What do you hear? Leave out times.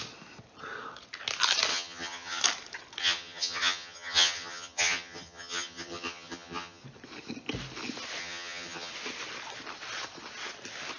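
A Jack in the Box fried hard-shell taco being speed-eaten.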